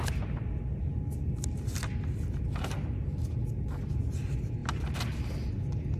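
Room tone: a steady low hum with several soft rustles and clicks scattered through it.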